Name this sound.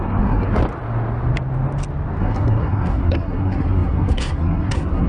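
car door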